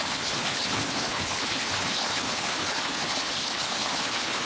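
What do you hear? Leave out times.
Heavy downpour falling steadily on leaves and a waterlogged concrete yard: an even, unbroken hiss of rain.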